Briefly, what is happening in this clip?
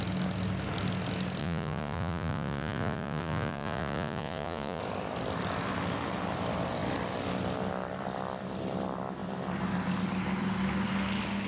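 Twin Pratt & Whitney R-1830 radial engines of C-47A Skytrain transport planes running at full take-off power, a steady propeller drone as the planes roll down the runway and climb away.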